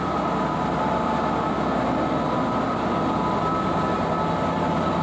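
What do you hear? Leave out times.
A GBRf Class 66 diesel locomotive's two-stroke V12 engine grows steadily louder as it approaches hauling loaded coal hoppers, with a thin high whine over the engine note.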